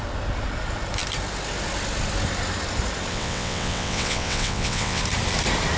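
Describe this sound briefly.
Airbus A320 jet engines heard from beside the runway during landings, over a steady low rumble.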